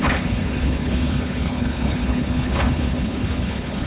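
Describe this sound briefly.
Industrial profile sanding machine running, its rotating heads of abrasive sanding strips brushing over panel surfaces: a steady mechanical noise with a low hum underneath.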